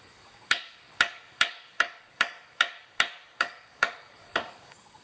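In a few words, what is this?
hammer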